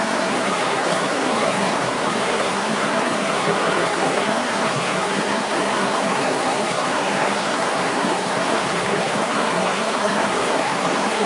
TaoMi River, 水上, 埔里鎮桃米里 - the river
The sound of the river
Zoom H2n MS+XY +Spatial audio